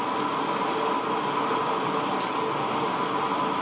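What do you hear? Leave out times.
Hand hammer striking red-hot 52100 steel held in tongs on an anvil, forging a knife blade. The blows come in irregular runs with short pauses, over a steady hum.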